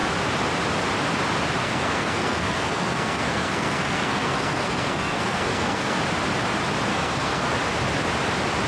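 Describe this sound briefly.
Saint-Charles River water pouring over the Joseph-Samson dam, a loud, steady, unbroken rush.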